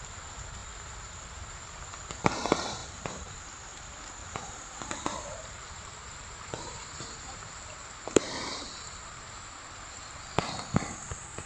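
Steady rushing noise of a river in flood and rain, with a thin, steady high tone over it and a few sharp taps, one of them louder, about two-thirds of the way through.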